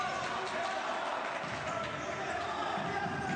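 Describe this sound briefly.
A futsal ball being kicked, passed and bouncing on an indoor court, the knocks echoing in a large sports hall, with players' and spectators' voices calling out throughout.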